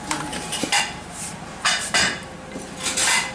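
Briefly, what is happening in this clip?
Metal spoon scraping and clinking against a ceramic serving bowl and plates as food is spooned out: a string of sharp clinks, several with a short ring.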